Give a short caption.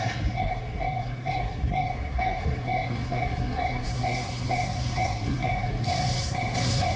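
A Japanese railway level-crossing warning bell rings steadily and without pause. Under it, the diesel engine of a JR Shikoku 2000 series railcar rumbles and grows louder as the railcar approaches.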